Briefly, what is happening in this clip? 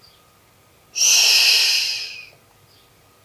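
Sipping yerba mate through a metal bombilla.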